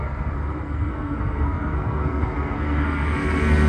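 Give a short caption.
Two sharp clicks of the elevator call button being pressed.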